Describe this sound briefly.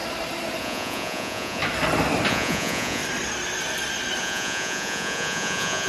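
Electric ride-on toy Toyota Land Cruiser driving, its motors and gearboxes whining steadily as the wheels roll over concrete.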